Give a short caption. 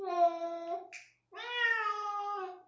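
Domestic tabby-and-white cat yowling in protest as a spot-on flea treatment is applied to the back of its neck.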